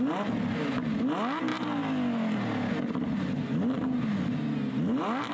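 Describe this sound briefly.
Lamborghini engines being revved repeatedly while parked, many quick blips with the pitch rising and falling. After a short break a different car's engine starts and runs steadily at idle.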